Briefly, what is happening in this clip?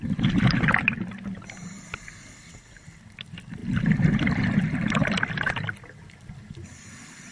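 A scuba diver breathing out through a regulator underwater.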